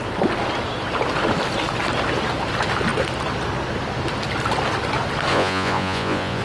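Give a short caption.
Shallow stream running steadily.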